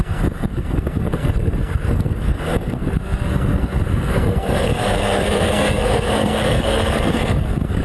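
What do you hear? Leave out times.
Exhaust of an MTM-tuned Audi Q3 with a 2.0 TFSI turbocharged four-cylinder engine, heard right at the tailpipes while driving. The engine note rises and falls several times as the car pulls, over steady road and wind noise.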